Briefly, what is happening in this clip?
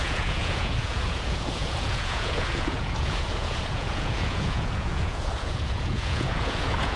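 Wind buffeting a deck-mounted action camera's microphone, with water rushing and splashing past the hull of a Laser dinghy sailing fast in a fresh breeze. The sound is a steady, heavy rush with occasional louder splashes.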